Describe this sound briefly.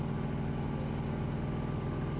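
A motor engine running steadily at low revs: a constant low hum whose loudness does not change.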